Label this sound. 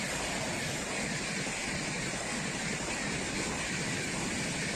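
train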